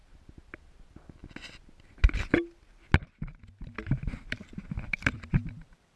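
Handling noise from a camera being moved and set down on a floor: scattered knocks and rustling, with a loud thump about two seconds in and another burst of rustling and knocks after it. The sound cuts off suddenly near the end.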